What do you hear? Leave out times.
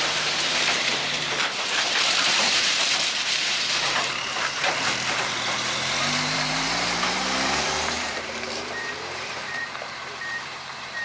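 Heavy trucks driving past close by, diesel engine and tyre noise loud, with one truck's engine rising in pitch as it accelerates through the gears.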